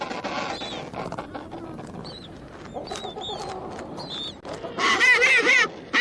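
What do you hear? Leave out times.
King penguins calling.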